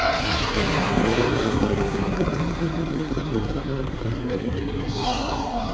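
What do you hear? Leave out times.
Rocket launch heard through the audio of a shared phone video.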